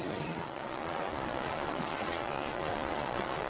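Steady jet noise of a Boeing 747-8 in flight, from its GEnx engines and airflow. A low hum stops about half a second in, and a faint high whine comes in soon after.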